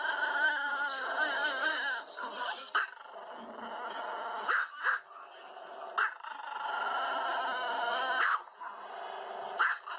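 Desi dogs whining, long calls with a wavering pitch, broken about six times by short sharp yips or barks.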